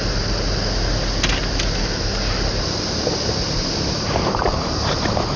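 Steady rush of a flowing mountain river, with insects droning in a high band over it. Two sharp clicks come about a second in, and a few faint short sounds come near the end.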